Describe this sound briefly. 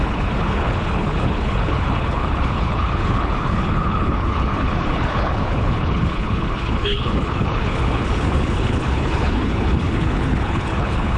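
Steady engine and road noise from a moving vehicle on an open road.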